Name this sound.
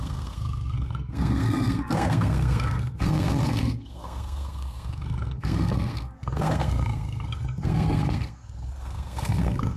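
big cat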